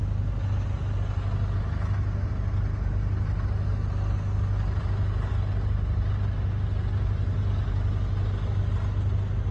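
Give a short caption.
An engine idling steadily, heard as a low, even hum that holds the same pitch throughout.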